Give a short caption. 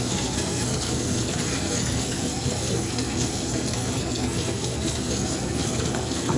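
Steady sizzling of a beef roast searing in a cast iron skillet, with a wire whisk faintly ticking against a stainless steel bowl as oil and seasonings are whisked together.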